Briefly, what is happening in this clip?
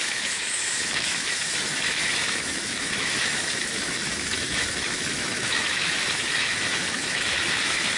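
Loud, steady rush of freefall wind over the microphone of a camera worn by a skydiver in freefall.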